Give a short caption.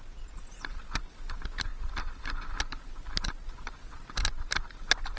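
A mountain bike rattling and clattering over a bumpy dirt trail, heard through a handlebar-mounted camera: dense irregular clicks and knocks over a steady low rumble.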